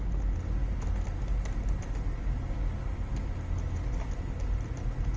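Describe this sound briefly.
Typing on a computer keyboard: irregular, quick key clicks over a faint low hum.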